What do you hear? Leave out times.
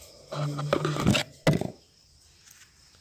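Crickets chirring steadily with a thin high tone.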